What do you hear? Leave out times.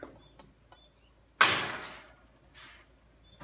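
Oven door opened and a metal baking tray set onto the oven rack.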